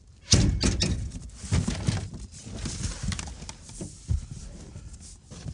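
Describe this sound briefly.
A cardboard box of plastic pedestals being lifted and handled in a pickup truck's bed: two sharp knocks.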